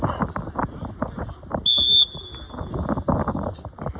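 A single short whistle blast about halfway through: one steady, shrill tone that fades off quickly, over continuous sideline noise.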